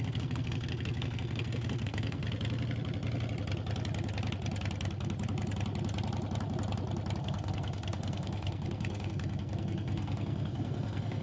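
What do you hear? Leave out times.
2007 Harley-Davidson Night Train's Twin Cam V-twin running at idle through loud aftermarket pipes fitted with torque cones to restore back pressure, a steady low rumble.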